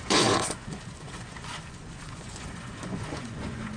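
A Q-band duct strap, a large zip-tie-style band, is zipped once through its ratchet as it is pulled tight around a flexible duct: one short, rasping zip. It is followed by faint rustling as the strap is handled.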